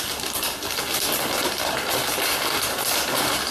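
Crinkling and rustling of a plastic snack bag being handled, with irregular small clicks and taps of packaging on the counter.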